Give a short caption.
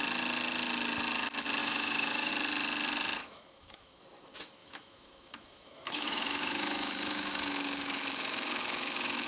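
Stuart Turner TVR1A twin-cylinder model marine steam engine running steadily on steam, a continuous hiss with rapid mechanical clatter.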